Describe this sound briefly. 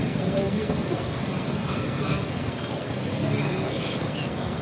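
Motor vehicle engines idling steadily, with scattered voices around them.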